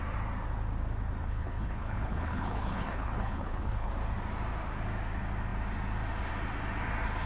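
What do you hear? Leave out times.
Car cabin noise while driving: a steady low engine and road rumble.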